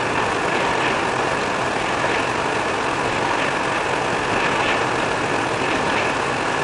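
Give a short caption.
Steady road noise of a car driving at highway speed, tyres on wet asphalt with engine hum, heard from inside the cabin. A few faint ticks come through now and then.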